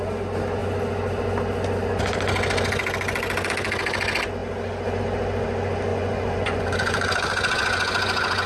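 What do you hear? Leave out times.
Power woodworking tool running with a fast, even rattle as it cuts wood for a wooden basket.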